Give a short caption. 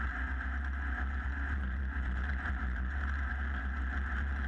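Off-road race vehicle's engine running steadily at speed on a dirt course, heard from onboard as one continuous loud drone.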